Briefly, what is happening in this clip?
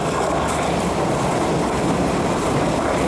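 East Rail Line electric multiple-unit train running past on curved track.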